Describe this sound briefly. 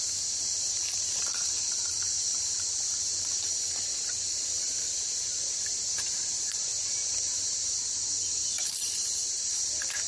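Steady, high-pitched insect chorus of crickets and similar insects, shrilling without a break.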